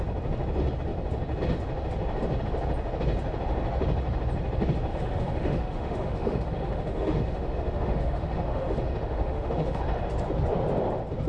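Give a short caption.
KiHa 187 series diesel railcar running at speed, with a steady rumble and frequent clicks of the wheels over rail joints.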